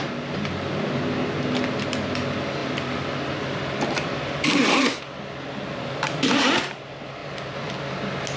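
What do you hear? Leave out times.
Metal transmission parts being handled and fitted: about six short clicks and scrapes spread out over the stretch, with a steady low mechanical hum underneath.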